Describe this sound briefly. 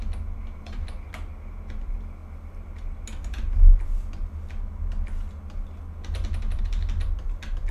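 Computer keyboard keys clicking in irregular single presses and short flurries.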